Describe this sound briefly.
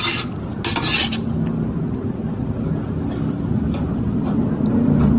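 Metal spatula scraping and clinking against a wok and a serving plate as a stir-fry of long beans and pork is scooped out and served.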